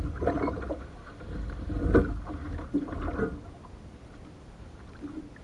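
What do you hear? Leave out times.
A canoe being paddled through calm water.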